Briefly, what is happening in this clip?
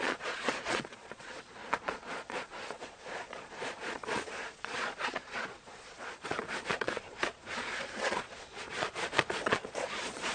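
Winter birch bark being pried and peeled away from a felled birch log with a flat blade: a continuous, irregular run of dry crackling and tearing clicks.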